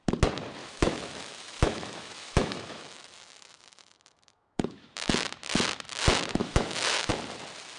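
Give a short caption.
Consumer firework cake firing: a rapid string of sharp shots and aerial bursts, each trailing off briefly.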